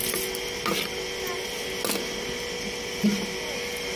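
Metal ladle knocking against a karahi about five times, at uneven intervals, while chopped onions are stirred into oil.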